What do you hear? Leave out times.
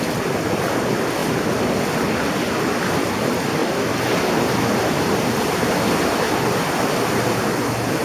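Ocean surf breaking and washing up a sandy beach.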